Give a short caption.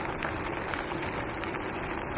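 Wheels of a rig pulled by two huskies rolling steadily over a dirt-and-gravel path: a continuous rumbling hiss with scattered small clicks.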